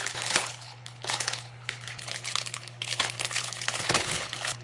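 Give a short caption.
Kitchen cooking sounds over a steady low hum. Plastic instant-ramen packaging crinkles and clicks, and the dry noodle block is shaken out into a pot.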